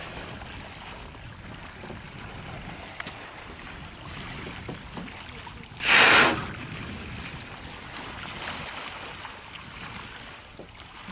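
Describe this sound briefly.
Humpback whales blowing at the surface beside the boat.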